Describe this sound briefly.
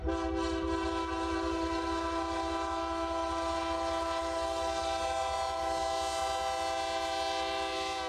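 Diesel freight locomotive's air horn.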